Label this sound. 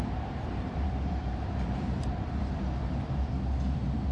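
traffic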